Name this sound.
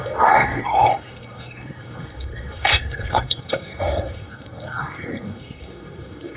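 fusion splicer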